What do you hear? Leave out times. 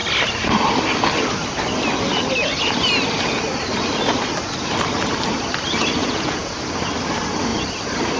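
Outdoor ambience with small birds chirping and calling on and off, over a steady low murmur, with a few isolated sharp clicks.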